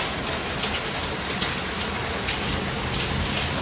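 A steady hiss of background noise with faint crackle through it, with no distinct events.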